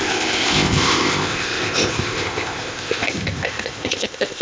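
Clear plastic wrap being pulled off the roll and wound around a car: a steady rasping hiss for about three seconds, then a quick run of sharp crackles and pops.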